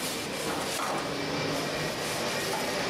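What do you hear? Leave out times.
Oil-soaked rag gripped in metal tongs wiping and scraping along hot gas-grill grates.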